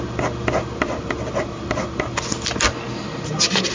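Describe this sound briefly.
A faint steady low hum with scattered light clicks and scratching.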